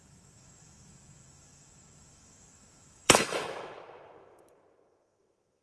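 A single shot from a black-powder percussion pocket revolver, a Pietta 1863 Remington, about three seconds in, its report echoing away over about a second and a half. Before the shot, a faint steady cricket trill.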